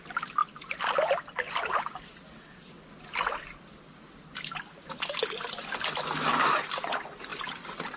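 Shallow water trickling and splashing in short, irregular bursts, loudest around five and a half to six and a half seconds in.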